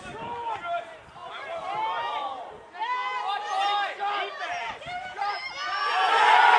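Voices shouting at a soccer match. About six seconds in, a crowd breaks into louder cheering and shouting for a goal.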